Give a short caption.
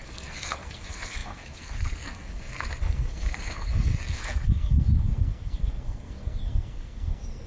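Water splashing as a cast net is hauled and shaken in shallow water.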